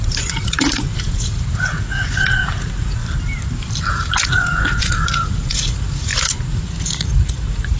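Hands working in wet mud, with soft squelches and a few sharp clicks, the loudest about half a second in. A bird calls in the distance twice near the middle, each call held briefly.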